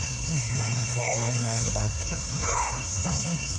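Infant long-tailed macaque giving distress cries while held down for wound care: short calls that fall steeply in pitch, repeated about every second and a half.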